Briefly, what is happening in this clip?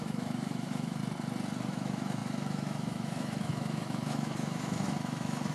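Small go-kart engine running steadily as the kart drives laps on grass, an even drone with little change in pitch.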